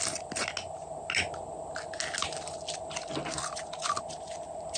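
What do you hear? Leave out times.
Glossy slime being squeezed and pulled by hand, giving sticky crackles, pops and clicks.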